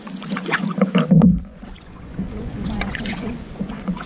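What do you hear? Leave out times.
Canoe paddling on a river: paddles dipping and pulling through the water.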